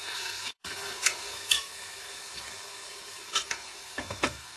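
Chicken pieces frying in oil and sauce in a metal pot, with a steady sizzle, while a metal slotted spoon stirs them and knocks against the pot about six times.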